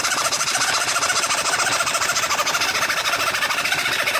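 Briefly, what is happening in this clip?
Treadle fretsaw cutting scrollwork in a thin wooden panel: the blade's fast, steady reciprocating rasp.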